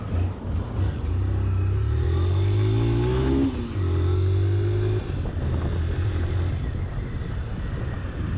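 Single-cylinder 160 cc motorcycle engine under way: its pitch climbs as it accelerates, drops sharply about three and a half seconds in at a gear change, holds briefly, then eases off about halfway through as the bike slows down.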